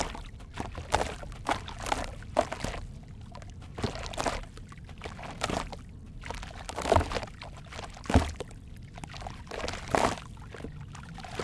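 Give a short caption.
Hands sloshing in a basin of water and letting crumbled sand-cement and gritty slurry pour and trickle back into it, in repeated splashing bursts with a couple of short pauses.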